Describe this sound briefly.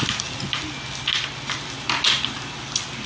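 A clear plastic bag crinkling and small toy puzzle pieces being handled on a table, heard as irregular short crackles and light clicks.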